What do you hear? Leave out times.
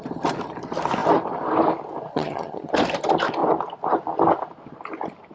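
Full-suspension e-bike clattering over a rough dirt trail.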